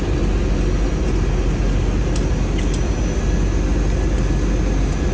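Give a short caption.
Airliner cabin noise in flight: a steady, loud low rumble of the engines and the air rushing past the fuselage, with a few faint clicks.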